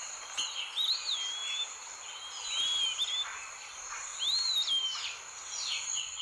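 Eastern wood-pewee singing: about four clear, slurred whistled phrases, one every two seconds or so, over a steady high-pitched background tone.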